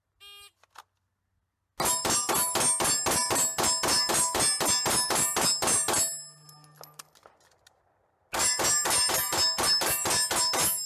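A shot timer beeps once about half a second in, then a handgun fires a fast string of shots at about four a second, each one a hit that rings the steel target. After a pause of about two seconds a second string of about ten more ringing hits follows, with no misses.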